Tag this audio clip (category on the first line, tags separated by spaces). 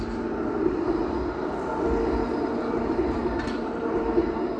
Sound effects > Vehicles
transportation vehicle